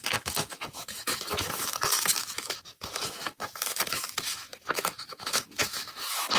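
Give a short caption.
A sticker being peeled off its backing sheet.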